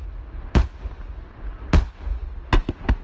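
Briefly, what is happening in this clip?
Aerial firework shells bursting overhead.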